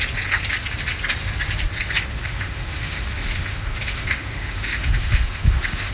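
Rain pattering, with many small drops ticking on wet surfaces, over a low rumble that swells in the second half.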